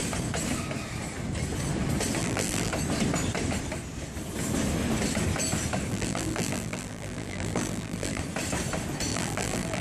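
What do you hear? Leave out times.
Freight wagons rolling past close by: steel wheels rumbling and clacking over the rail joints.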